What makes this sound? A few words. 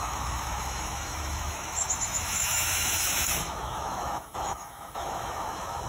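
outdoor ambience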